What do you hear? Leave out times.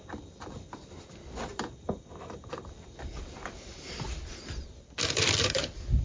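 Cardboard and plastic pieces being handled: light scattered taps and rustles.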